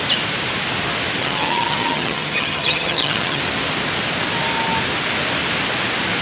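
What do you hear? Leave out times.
Outdoor ambience: a steady hiss with several short arched calls and a few quick high chirps that sweep downward.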